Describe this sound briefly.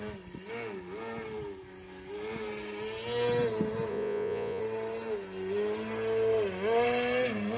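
Electric motor and carbon propeller of an RC aerobatic Extra 260 plane (T-Motor AM670 motor, 18x8 prop) in flight: a droning buzz whose pitch rises and falls again and again with throttle and manoeuvres, swelling louder at times.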